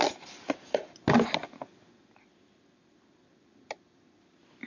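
Eyeshadow palette being handled and set down: a few light clicks and knocks in the first second and a half, the loudest about a second and a third in, then near quiet with one faint tick.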